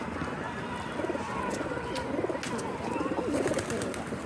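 Domestic pigeons of the Peshawar breed cooing, a run of low wavering coos one after another, with a single sharp click about two and a half seconds in.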